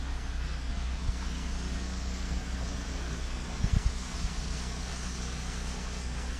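A 7000-running-watt gasoline generator running steadily with a constant hum, over water splashing from return pipes into fish tanks. A few brief low bumps about four and six and a half seconds in.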